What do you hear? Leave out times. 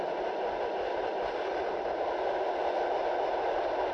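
Steady rushing noise of a passenger train coach running at speed, heard at an open window, with the wind noise heavily cut down by processing so it sounds dull and even.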